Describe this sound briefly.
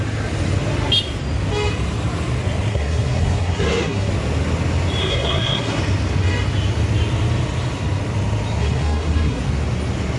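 Steady low rumble of a motorcycle ride through traffic, with short vehicle horn toots five or so times, spread through.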